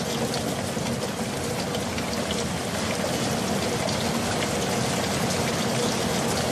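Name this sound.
rain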